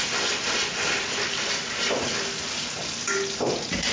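Caramelised sugar and butter sizzling in a copper pan as a halved lemon is rubbed over the pan's base, the juice hissing on the hot caramel. A few short metallic clinks come near the end.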